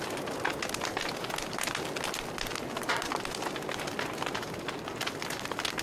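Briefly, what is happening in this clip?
Wood fire crackling in a wood stove: irregular snaps and pops, a few sharper than the rest, over a steady hiss.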